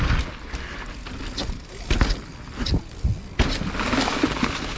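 Nukeproof Scout hardtail mountain bike rolling over a dirt path and onto grass: wind buffeting the helmet-mounted microphone at first, then tyre noise with several sharp clicks and knocks from the bike over bumps.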